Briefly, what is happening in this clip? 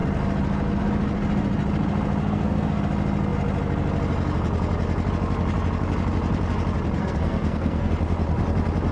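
Small tractor engine running steadily, its pitch wavering slightly.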